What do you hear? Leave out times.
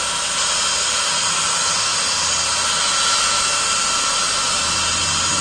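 Hair dryer running steadily: a rushing hiss of air with a steady motor whine.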